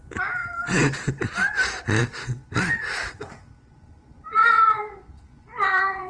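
A series of about six cat-like meows, some rising then falling in pitch. Bursts of rustling noise fall between the calls in the first half.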